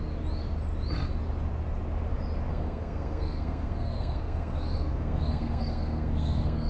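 Small birds chirping with short, repeated notes, a couple each second, over a steady low background hum. A single click comes about a second in.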